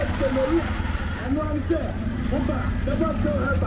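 People talking in a local language over the steady low rumble of a motor tricycle engine running.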